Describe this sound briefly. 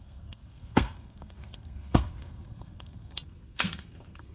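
Firewood being chopped.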